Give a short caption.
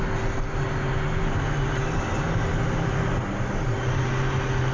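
Vehicle engine and road noise heard from inside the cabin while driving on a dirt road.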